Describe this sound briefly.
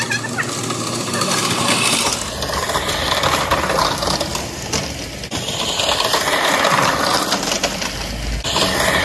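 Fiskars StaySharp Max push reel mower's spinning reel whirring and clattering as it cuts grass, swelling and fading in repeated passes.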